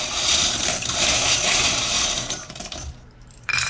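A handful of small metal charms rattling and clinking for about three seconds, then a short clatter near the end as they land in a wooden bowl.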